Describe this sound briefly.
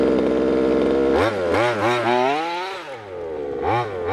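Small gas two-stroke engine of a 1/5-scale HPI Baja 5SC RC truck, a big-bore engine breathing through a silenced side-pipe exhaust, revving up and dropping back over and over as the truck drives.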